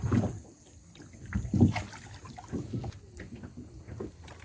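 Water lapping and sloshing against a small boat's hull in irregular low surges, with a few light knocks.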